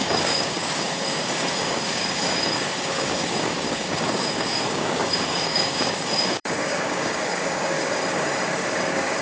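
Jet aircraft engines running: a steady rushing noise with a high, level whine over it. It drops out abruptly for an instant about six and a half seconds in and resumes at once, slightly brighter.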